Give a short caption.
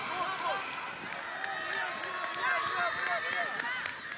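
Many spectators' voices overlapping, shouting and calling out encouragement in short rising-and-falling calls.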